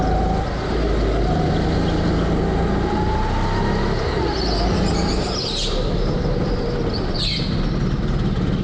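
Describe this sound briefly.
Go-kart running laps, heard from its own driver's seat: the motor's pitch keeps rising and falling as it speeds up on the straights and slows for the corners, with other karts running close by.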